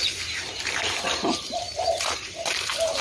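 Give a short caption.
Wet mud being slapped and packed by hand into a wooden adobe brick mould, with a few sharp slaps, while small birds chirp repeatedly.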